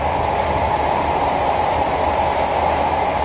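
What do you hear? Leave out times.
SMRT C151B metro train heard from inside the carriage while running.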